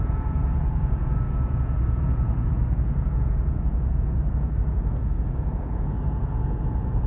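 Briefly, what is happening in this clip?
Heavy tow truck's diesel engine idling steadily.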